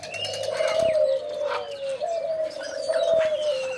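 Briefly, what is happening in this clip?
A flock of parrots calling: a steady wavering chatter under many high chirps, whistles and sharper calls.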